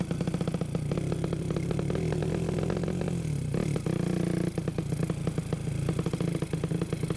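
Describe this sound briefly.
Small carburetted motorcycle, its exhaust modified to sound like a helicopter, running loud while being ridden: a fast, steady chopping beat with a couple of brief changes in revs.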